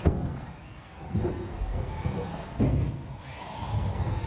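Radio-controlled model cars running on a race track, their motors whining up and down in pitch as they pass, with a sharp knock just after the start.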